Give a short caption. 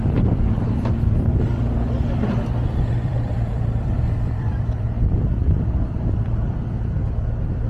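Road traffic: a steady low engine hum from passing motor vehicles.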